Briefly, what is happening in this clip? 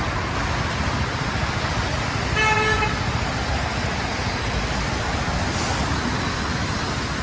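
Steady road traffic: cars passing with engine and tyre noise.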